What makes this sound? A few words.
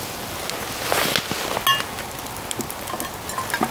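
cooking pot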